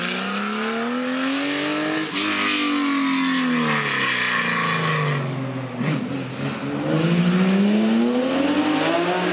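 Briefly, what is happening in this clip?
Historic rally car engines revving hard through a bend. The pitch climbs and drops again and again as the cars brake, change gear and accelerate away.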